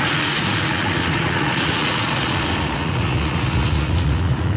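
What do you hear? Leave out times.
Wind buffeting the microphone and river water lapping against a concrete edge.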